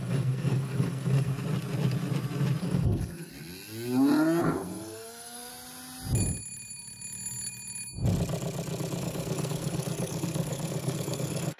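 A sequence of small homemade 3D-printed machines running: a hand-cranked generator whirring steadily, then a 3D-printed brushless motor spinning up with a rising whine and holding a steady high-pitched whine, then a solenoid engine running with an even, rapid rattle.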